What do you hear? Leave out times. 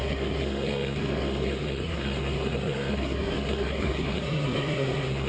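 Light aircraft's piston engine and propeller droning steadily in the cabin in flight, with small shifts in pitch now and then.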